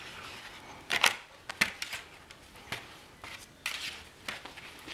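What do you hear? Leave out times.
Puppy play with a plastic cone collar and a rope toy: rustling and scuffling, with scattered sharp plastic knocks and clicks as the cone and rope bump against the hand and camera.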